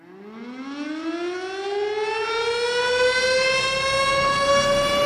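A siren winding up: a single tone that starts faint and glides up in pitch, then levels off into a steady, louder wail.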